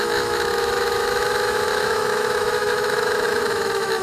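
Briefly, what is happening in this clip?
A small drone's electric motors and propellers, heard from its onboard camera: a steady buzzing whine whose pitch wavers slightly.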